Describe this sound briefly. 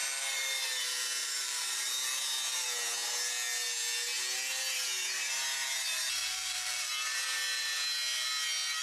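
Angle grinder with a thin cutting disc slicing through a thin sheet-metal basin: a loud, continuous grinding whine whose pitch wavers as the disc bites into the metal.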